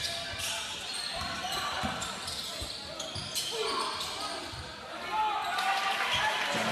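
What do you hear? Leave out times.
Basketball being dribbled on a hardwood gym court, with repeated ball bounces amid shouting from players and spectators, all echoing in the hall.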